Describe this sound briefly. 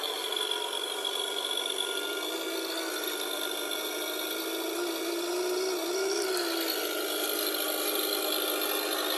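Simulated diesel engine sound from the sound unit on a 1:10 Tamiya Unimog 425 RC truck, its pitch rising and falling with the throttle as the truck crawls. The sound changes abruptly a few times.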